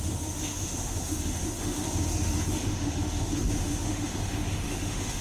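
A vehicle engine idling steadily, a low rumble.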